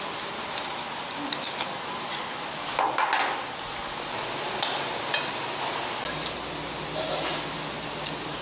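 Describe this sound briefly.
A large knife clicking and knocking against a giant fish's scales and the board as the fish is cut and scaled, in short irregular strikes over steady kitchen background noise.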